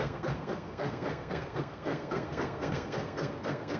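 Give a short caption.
Narrow-gauge steam locomotive No. 190 working along, its exhaust chuffing in a steady beat. Steam hisses.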